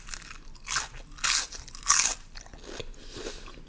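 Close-miked bites and chewing of a crispy fried onion ring: a series of sharp, crunchy cracks, loudest in the first two seconds, then softer chewing.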